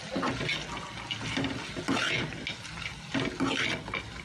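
Steel ladle scraping and knocking against a steel kadai as shredded cabbage and vegetables are stir-fried, with a light sizzle that swells twice.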